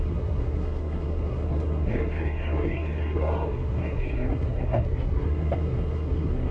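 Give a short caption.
A MAN 4x4 truck's diesel engine running steadily while driving, heard as a loud, even low drone with road noise.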